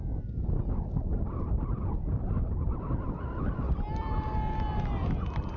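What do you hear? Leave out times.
Strong wind buffeting the microphone in a steady, loud rumble.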